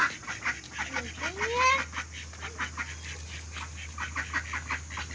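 Domestic ducks quacking in a fast run of short, repeated calls as they are chased and scatter.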